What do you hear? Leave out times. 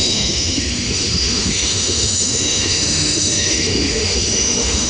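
A train rolling past on the rails: a steady rumble of wheels and cars with a high hiss.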